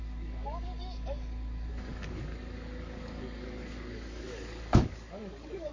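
Kia Carnival minivan's engine idling steadily, heard from inside, then a car door shut with a single loud thud about five seconds in.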